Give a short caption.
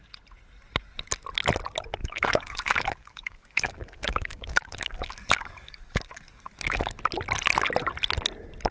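Sea water splashing and sloshing against a handheld camera as it dips in and out of the surface with a swimming snorkeler: a dense, irregular run of short splashes.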